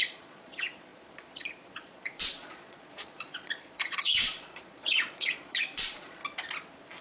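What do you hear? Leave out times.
Budgerigars chattering during mating.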